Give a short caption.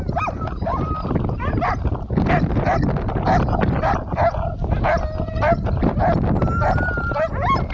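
Several husky sled dogs on a chain line yelping, barking and howling at once, many overlapping high calls that rise and fall with no break, while one dog is being put into its harness.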